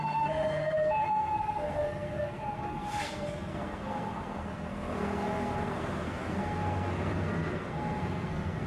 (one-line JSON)
{"title": "Sanmin District, Kaohsiung - In the street", "date": "2012-02-25 15:00:00", "description": "Traffic Noise, Restaurants are finishing cleaning, Sony ECM-MS907, Sony Hi-MD MZ-RH1", "latitude": "22.64", "longitude": "120.30", "altitude": "10", "timezone": "Asia/Taipei"}